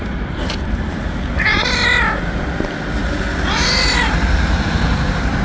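Stray white cat giving two angry, drawn-out meows, each rising and falling in pitch, about two seconds apart: the first about one and a half seconds in, the second about three and a half seconds in.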